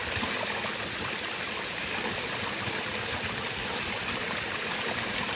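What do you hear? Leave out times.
Steady rush of flowing water from a nearby stream.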